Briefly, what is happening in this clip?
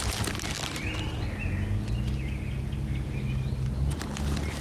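Woodland ambience: small birds calling in two short bursts of chirps.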